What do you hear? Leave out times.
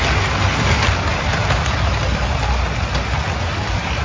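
Model train running around the layout: a steady rumble of wheels on the rails with faint rapid clicking from the track, slowly getting quieter.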